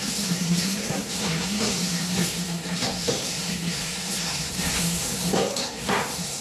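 Metal kitchenware being handled: a stainless steel bowl and pots clink and knock a few times over a steady hiss and a low, even hum.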